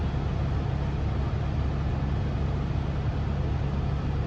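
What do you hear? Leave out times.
Steady drone of a vehicle in motion, heard from inside. A deep, constant engine hum with a few steady low tones sits under an even rushing noise.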